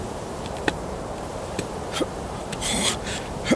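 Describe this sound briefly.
Sparse clicks and scrapes of a sheep's hooves shifting on rock, with a few short breathy noises, over a faint steady background.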